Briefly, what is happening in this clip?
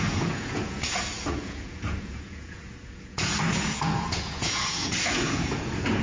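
Pneumatic egg roll folding machine cycling.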